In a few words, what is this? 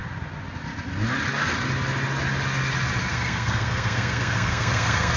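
snowmobile engine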